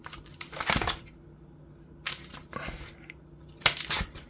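Plastic card-binder pocket pages crinkling and rustling as they are turned by hand, in several short rustles.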